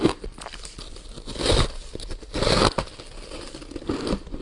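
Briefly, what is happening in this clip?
Biting and chewing a block of refrozen shaved ice: a steady run of crunches with many sharp, irregular crackles.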